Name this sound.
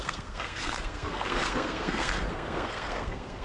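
water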